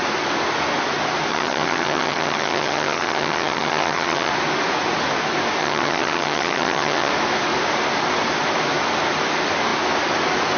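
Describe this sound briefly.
Rain falling steadily, an even hiss with no single drops or knocks standing out.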